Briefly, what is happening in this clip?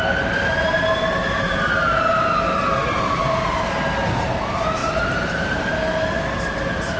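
Fire engine siren on the wail tone.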